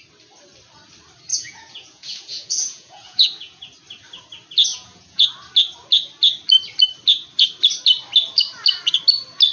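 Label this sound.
bulbul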